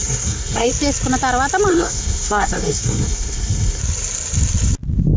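Chicken curry sizzling in a pot over a wood fire, as a steady hiss under a low wind rumble on the microphone; a woman's voice comes in briefly in the middle, and the sound cuts off suddenly just before the end.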